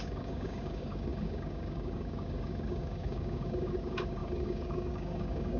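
Mitsubishi Fuso PJ-MP37JK city bus's diesel engine idling steadily: a low rumble with a steady hum. Two short clicks sound, one near the start and one about four seconds in.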